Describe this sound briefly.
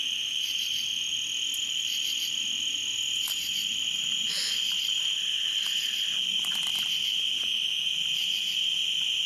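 Night insect chorus: a dense, steady high-pitched trill that never lets up, with a few faint clicks now and then.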